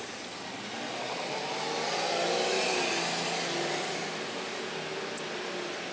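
A motor vehicle driving past, its engine note and tyre noise swelling to a peak about two and a half seconds in and then fading as it goes by.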